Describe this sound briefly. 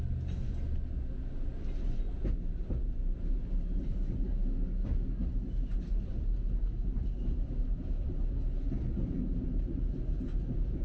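Tram running along its track, heard from inside the passenger car: a steady low rumble of wheels on rails with a few sharp clicks.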